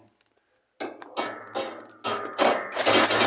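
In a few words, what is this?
cordless drill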